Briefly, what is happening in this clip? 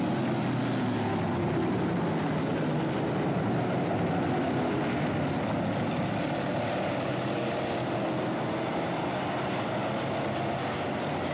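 A field of street stock race cars running laps on a dirt oval. Their engines swell and fade, the pitch rising and falling over and over as the cars pass and circle the track.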